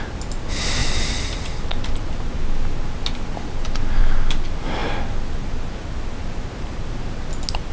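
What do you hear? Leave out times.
Typing on a computer keyboard in short runs of keystrokes, with separate mouse clicks in between.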